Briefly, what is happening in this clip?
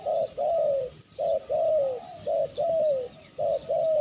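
Spotted dove cooing.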